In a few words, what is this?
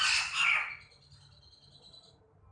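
hill myna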